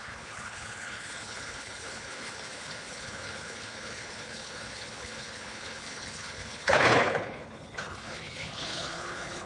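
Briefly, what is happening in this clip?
Still FM-X14 electric reach truck at work.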